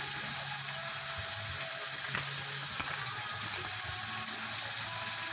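Corned beef and onions sizzling in a pan: a steady hiss, with two faint clicks a little over one and a half and two and a half seconds in.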